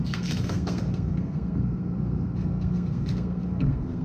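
Fortress 1-gallon ultra-quiet oil-free air compressor running with a steady low hum, so quiet it is called "stupid quiet". Light rustling and clicks of hands handling fittings sit over it, with a small knock about three and a half seconds in.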